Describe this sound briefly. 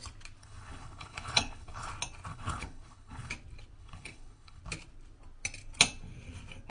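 Steel knife and fork clinking and scraping against a ceramic plate while cutting through a crumb-coated fritter. There are irregular clicks throughout.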